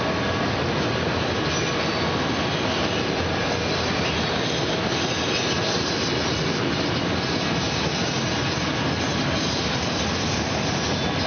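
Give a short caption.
A freight train of multilevel auto-rack cars rolling past: a steady rumble and clatter of steel wheels on the rails, with faint steady high tones of wheel squeal.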